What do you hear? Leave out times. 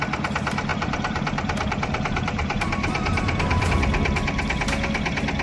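A small fishing boat's engine running steadily with a rapid, even knocking beat as the boat moves out across calm water.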